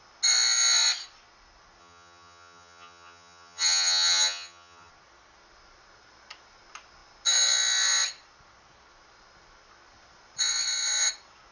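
Harig surface grinder wheel chamfering the edge of a metal plate fed past it by hand in a chamfering block: four short, high-pitched grinding screeches, each under a second and about three seconds apart, one for each pass of the edge across the wheel. Faint ticks come between the passes.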